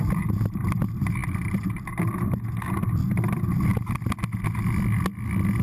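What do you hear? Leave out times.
Mountain bike rolling down a dirt singletrack, heard through a bike-mounted action camera: a loud, steady rumble of wind and trail vibration, with small knocks and rattles as the wheels run over rough ground.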